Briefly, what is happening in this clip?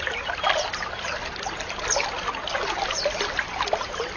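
A colony of many white-eyes (pleci) chattering together in a dense, continuous stream of quick, overlapping chirps and harsh 'ngrik' calls.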